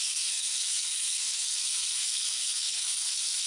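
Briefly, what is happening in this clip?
Whole butterflied chicken frying in hot annatto oil in a wok, a steady sizzling hiss.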